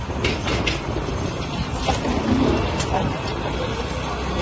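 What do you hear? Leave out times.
Busy city street ambience: a steady rumble of road traffic under passing voices.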